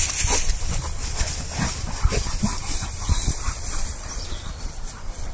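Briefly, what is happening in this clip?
Old English Sheepdogs panting and scuffling through long grass as they play, with a few sharp thumps, over steady wind noise on the microphone.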